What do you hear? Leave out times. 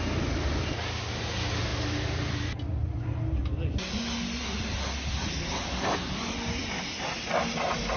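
Pressure washer jet spraying water onto a car's bonnet.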